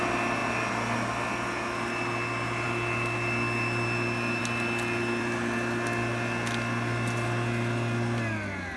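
Flymo Mighti Mo 300 Li 40V cordless lawnmower's electric motor and blade running at a steady whine while mowing grass. Near the end the motor is switched off and spins down with falling pitch.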